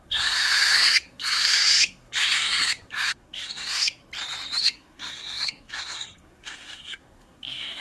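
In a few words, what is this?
cockatiel chick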